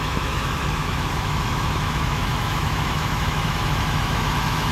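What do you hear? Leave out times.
Semi-trucks approaching slowly, their diesel engines making a steady low rumble that grows slightly louder.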